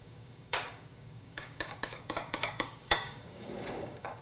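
Kitchen utensils clattering: a run of short clicks and clinks as a hand mixer's beaters and a spatula are handled around a glass mixing bowl, the loudest a single ringing clink about three seconds in.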